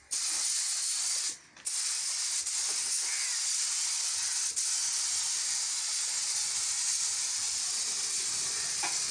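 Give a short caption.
Compressed-air spray gun spraying clear coat onto a painted motorcycle fuel tank. A couple of short bursts of hiss come first.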